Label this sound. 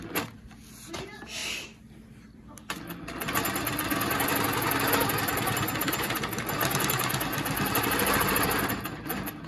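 sewing machine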